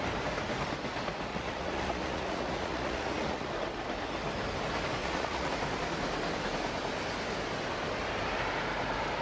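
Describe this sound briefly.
Long freight train of autorack cars rolling past, the steady rumble and clack of steel wheels on the rails.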